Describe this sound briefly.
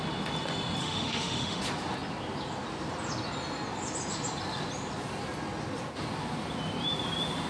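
Steady rumble of road traffic, with short high bird chirps a few times.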